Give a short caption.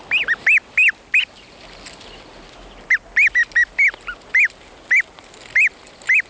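Hatching wood duck ducklings peeping in the nest.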